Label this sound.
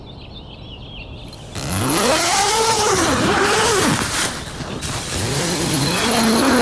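engine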